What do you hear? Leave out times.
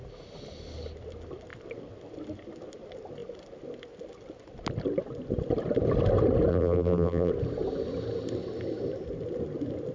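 Scuba breathing heard underwater through a regulator.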